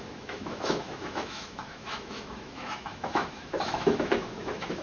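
Yorkshire terrier rubbing and rolling on a towel and a cotton rug to dry himself: a run of irregular scratchy rustles and scuffs of wet fur and paws on the fabric, busiest and loudest about four seconds in.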